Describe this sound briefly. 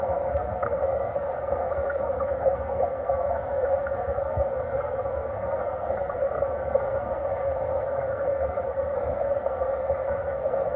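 Steady, muffled rush and gurgle of stream water heard through an underwater camera, with a fine crackle over a low rumble.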